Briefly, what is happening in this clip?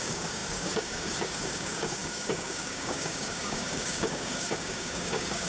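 Steam tank locomotive and its coaches passing, with a loud steady hiss of steam and wheels clicking over the rail joints.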